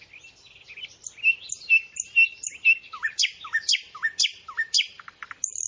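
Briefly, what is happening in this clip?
A small songbird singing in three bouts of quick high chirps and trills, some ending in a harsh buzzy trill, with quiet pauses in between.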